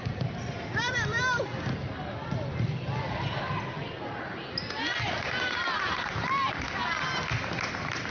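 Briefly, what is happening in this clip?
Basketball bouncing on a hardwood gym floor during play, with voices echoing in the hall.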